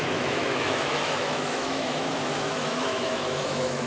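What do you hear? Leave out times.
Dirt-track race car engines running hard at speed, with their pitch rising and falling as the cars throttle and pass.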